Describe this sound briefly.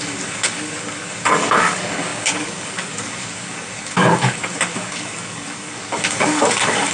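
Steel kitchen vessels knocking and clinking.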